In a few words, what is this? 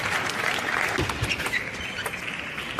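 applause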